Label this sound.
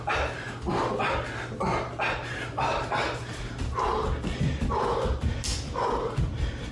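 breathing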